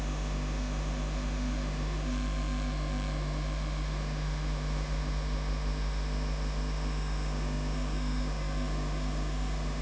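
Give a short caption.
Steady electrical mains hum with a faint hiss.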